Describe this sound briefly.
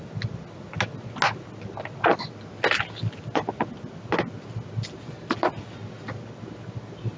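Irregular small plastic clicks and taps from handling diamond-painting drill storage: lids of small plastic bottles snapping and bottles knocking in a clear plastic organizer case.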